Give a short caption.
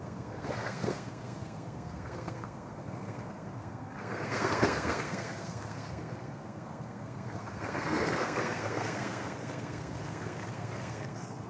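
Water splashing and sloshing as a tiger wades and swims through a shallow pond, over a steady background hiss.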